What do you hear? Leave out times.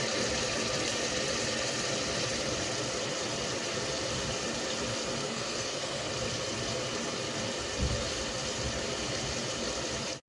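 Steady hiss with no rhythm or pitch, strongest in the high range.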